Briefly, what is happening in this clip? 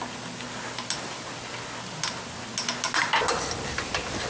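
Light metallic clicks and clinks from a 1919 Harley-Davidson engine's intake push rod cover and spring being worked loose by hand to pull the push rod.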